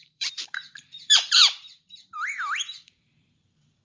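Indian ringneck parakeet making high squeaky chirps: a few short squeaks early, two quick arching chirps about one and a half seconds in, then a wavering, warbled call shortly before the three-second mark.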